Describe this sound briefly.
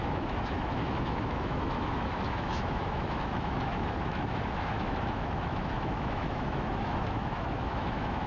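Car driving along a road: steady engine and tyre noise, with a few faint ticks scattered through it.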